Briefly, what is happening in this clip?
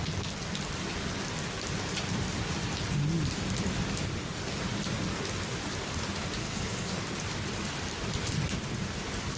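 Steady rain hissing, with single drops clicking sharply.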